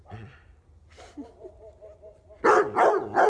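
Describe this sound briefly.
A dog barking.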